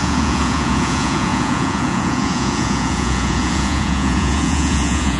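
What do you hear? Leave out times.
Jet engines of a taxiing Boeing 777 freighter running at a steady, even level, with a strong low rumble.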